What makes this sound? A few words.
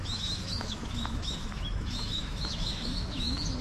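birds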